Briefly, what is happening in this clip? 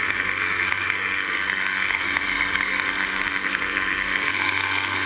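Paramotor engine and propeller running steadily at high power.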